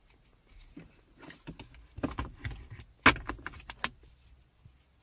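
A thick stack of car-wash cards being picked up and handled: a run of short clicks and rustles, the sharpest about three seconds in.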